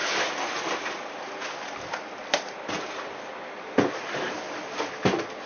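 Cardboard shipping box opened with a rustle, then a plastic-wrapped boxed DVD set lifted out and handled, its packaging giving several sharp knocks and crinkles.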